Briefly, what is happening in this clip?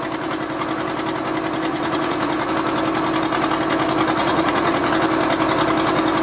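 A steady, fast-chattering mechanical drone with a few held tones.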